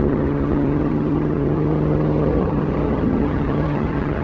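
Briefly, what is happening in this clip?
C5 Corvette Z06 V8 with Corsa exhaust and long-tube headers, idling steadily.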